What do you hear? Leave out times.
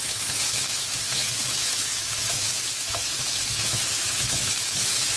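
Sliced carrots sizzling in sesame oil in a nonstick frying pan as they brown, stirred with a slotted spatula that scrapes and taps the pan now and then.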